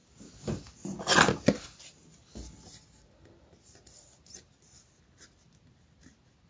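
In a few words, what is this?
trading card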